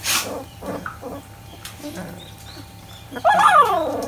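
Two-week-old Labrador retriever puppies whimpering, then one lets out a louder cry that falls in pitch about three seconds in.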